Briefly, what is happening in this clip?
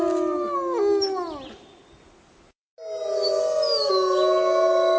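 A pack of wolves howling in chorus, several long howls overlapping and sliding up and down in pitch.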